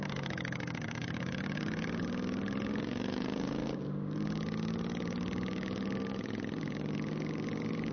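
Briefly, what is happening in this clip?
Honda Magna V4 motorcycle engine pulling away from a stop, its pitch rising steadily.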